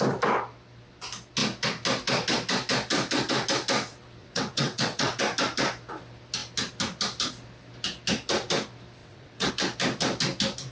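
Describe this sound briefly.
Hammer tapping along the edge of a sheet-metal blank on a wooden table, folding the seam edge down.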